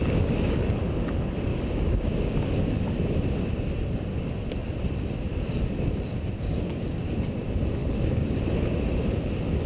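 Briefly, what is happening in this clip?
Wind buffeting the microphone of a vehicle-mounted GoPro HD Hero on the move. It runs as a steady, heavy rumble.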